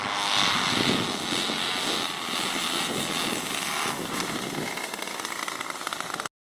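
Engines and propellers of a large four-engine radio-controlled model of a Handley Page H.P.42 airliner running as it comes in low and lands, loudest about a second in; the sound cuts off suddenly near the end.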